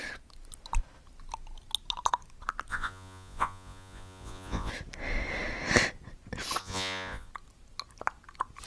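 ASMR mouth sounds made right against a small foam-covered microphone: many wet clicks and smacks, with breathy hissing stretches at the start and again about five and a half and six and a half seconds in.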